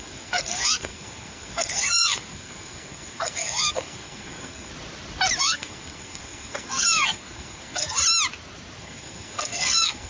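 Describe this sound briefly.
Young Sphynx kitten mewing over and over.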